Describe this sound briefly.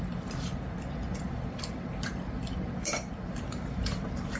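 Chopsticks and metal spoons clicking and scraping against ceramic bowls and plates during a meal, in many small taps.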